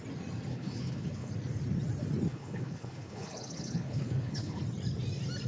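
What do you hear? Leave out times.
Small birds chirping and calling over a steady low outdoor rumble.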